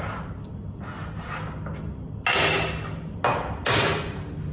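Three sharp strikes, the first near the middle and two more close together about a second later, each with a short ringing fade.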